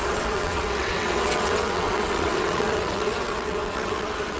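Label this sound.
insect swarm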